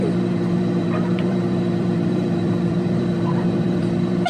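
A steady, even hum of several fixed low tones, like a running motor or appliance.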